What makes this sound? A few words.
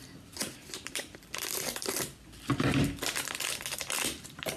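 snack wrapper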